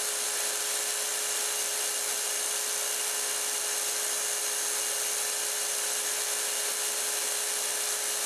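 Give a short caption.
Belt grinder with a 220-grit slack belt running steadily, a constant motor-and-belt whir with a steady hum tone.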